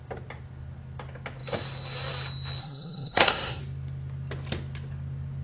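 Cordless driver running a bolt in, a high whine for under two seconds that ends in a short, loud burst as it stops. Scattered clicks and knocks come from plastic trim and tools being handled.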